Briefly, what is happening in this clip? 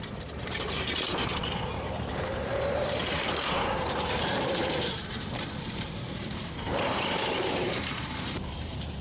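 Electric motocross motorcycles passing on a dirt track.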